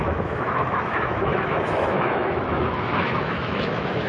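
Several formation display jets flying past, their engines a steady, loud rushing noise.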